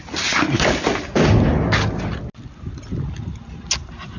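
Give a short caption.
Footsteps and rustling as a handheld phone is carried and moved around.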